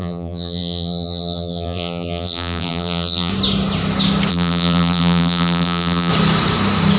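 Tangra fish frying in mustard oil in a karahi, a faint steady sizzle. Over it a bird calls: one long high note about half a second in, then a run of short falling notes, about three a second.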